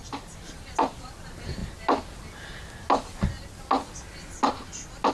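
Exhaust beats of the steam locomotive Duchess of Hamilton, six short, sharp chuffs that start about a second apart and quicken as the engine gets under way, heard as a recording played back through a tablet app.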